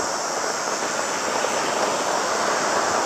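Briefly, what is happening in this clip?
Sea water sloshing and splashing steadily around a windsurf board being paddled, with a few small knocks now and then.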